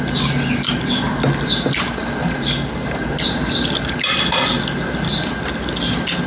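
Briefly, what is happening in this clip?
Close-up eating sounds of a person chewing and smacking their lips over mouthfuls of food eaten by hand, heard as short, irregular clicks and smacks.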